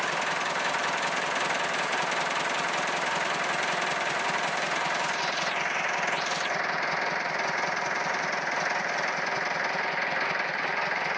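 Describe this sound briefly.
Massey Ferguson 255 tractor's four-cylinder diesel engine idling steadily at low revs, a rough diesel clatter.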